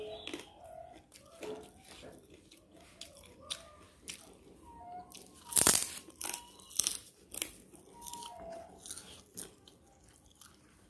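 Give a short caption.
Close-miked eating.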